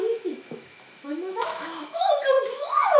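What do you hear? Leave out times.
A baby's wordless vocal sounds.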